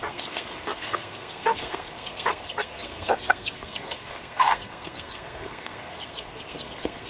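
Chickens clucking in short, separate calls, the loudest a little past the middle.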